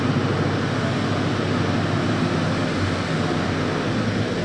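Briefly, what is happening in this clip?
Steady workshop machinery noise: an even rushing sound with a faint low hum underneath, unchanging throughout.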